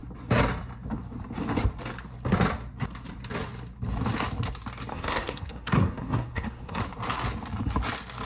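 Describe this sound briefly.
Brown paper grocery bag rustling and crinkling as hands dig through it and pull items out, with irregular knocks of the groceries.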